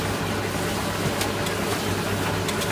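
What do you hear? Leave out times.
Philips D180 tumble dryer running: a steady motor and drum hum as the drum turns with the laundry, with scattered light clicks and taps as the load tumbles.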